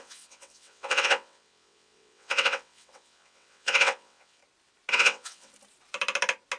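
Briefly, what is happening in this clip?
Antique carving gouge cutting by hand into a wooden block.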